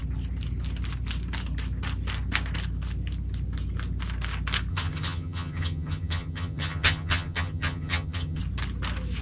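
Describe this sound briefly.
Soft-bristle tint brush stroking hair colour onto hair laid over a backing sheet.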